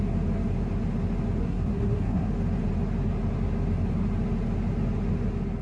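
Harvest machine running steadily, heard from inside its cab, while the unloading auger pours shelled corn into a grain trailer.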